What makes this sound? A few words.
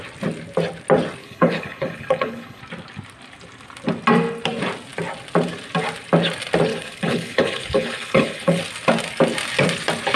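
frying pan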